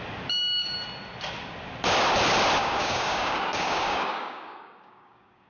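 A short high tone about half a second in, then a quick string of about four 9 mm M17 pistol shots (SIG Sauer P320) starting about two seconds in. The shots echo off the walls of an indoor range, and the echo fades over about a second.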